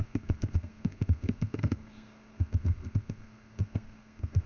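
Typing on a computer keyboard: quick, irregular keystrokes, with a short pause about two seconds in before the typing resumes.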